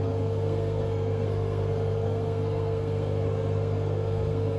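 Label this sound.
washing machine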